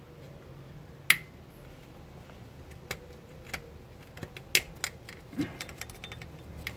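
Sharp plastic clicks and taps as fingers work the clip of a crankshaft position sensor's electrical connector to unplug it. There is one loud click about a second in, then a scattered run of smaller clicks.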